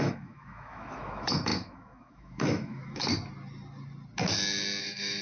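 Sharp clacks of a star-delta starter's contactors snapping in and dropping out, about five in all, as they are pressed by hand. Near the end the energised contactor coil buzzes harshly for about a second.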